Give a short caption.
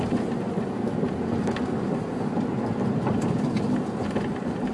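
Car engine and road noise heard from inside the cabin while driving, a steady low hum with a few faint clicks.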